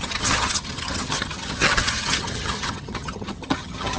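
Soft eating and food-handling noises: light clicks and rustles of takeout food and packaging being handled, over a steady low hum.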